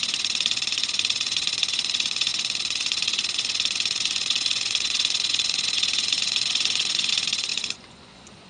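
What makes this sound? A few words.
lawn sprinkler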